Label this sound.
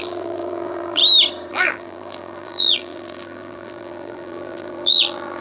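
whistle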